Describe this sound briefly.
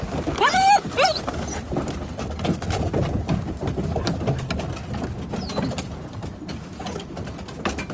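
Gerberian Shepsky (German shepherd–husky mix) puppies and an adult dog scuffling and pawing close by on a snowy wooden deck.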